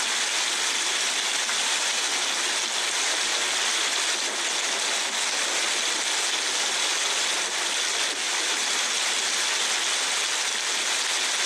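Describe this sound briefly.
Steady rushing hiss of a car driving along a rain-soaked road, heard from inside the car.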